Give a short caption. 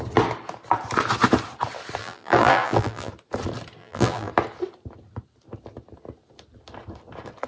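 Bone folder rubbing and pressing along the spine of a hardcover handmade book, with irregular scrapes and knocks as the book is handled on the tabletop.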